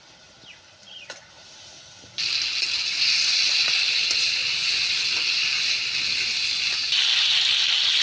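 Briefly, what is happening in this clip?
Sliced tomatoes frying in hot oil in a wok over a wood fire.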